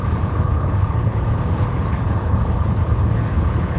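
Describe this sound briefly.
Steady low engine rumble with a faint steady whine above it.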